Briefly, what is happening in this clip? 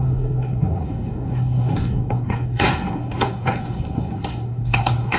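Hard plastic clicks and snaps from a vintage Johnny Seven One Man Army toy gun as its parts are worked by hand.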